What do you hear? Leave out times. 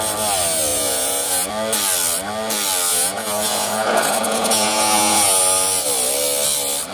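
Small homemade electric disc sander running with the edge of a stack of white sheets pressed against its sanding disc. The sanding hiss is joined by a motor whine that dips and recovers in pitch as the pressure changes.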